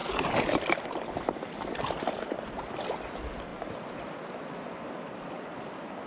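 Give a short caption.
Shallow river current rushing steadily.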